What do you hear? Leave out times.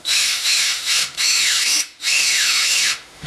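DeWalt cordless drill/driver driving a T20 Torx screw in several short spurts, its motor whine rising and falling as the trigger is feathered to get the screw started.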